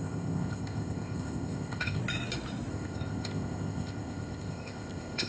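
Metal fork clinking against a plate while eating: several short, sharp clinks spaced irregularly, over a steady low background hum.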